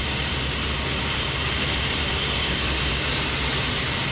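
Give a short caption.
Light single-engine propeller aircraft in flight, its engine and propeller running steadily at a constant pitch, heard from inside the cockpit.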